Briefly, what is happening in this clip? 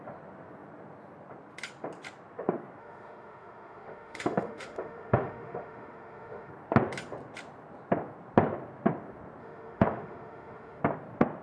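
Aerial firework shells bursting: a long, irregular run of sharp bangs, each trailing off in an echoing rumble, several close together at times.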